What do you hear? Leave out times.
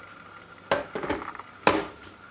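Stainless-steel stand mixer bowl knocking and clinking against the metal mixer base and counter as it is handled and set in place: several separate sharp metallic knocks, two of them loud, over a faint steady high hum.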